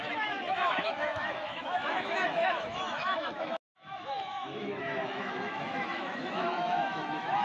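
Many voices chattering and calling over each other, the talk of spectators at a football match. The sound cuts out completely for a moment about halfway through, then the chatter resumes.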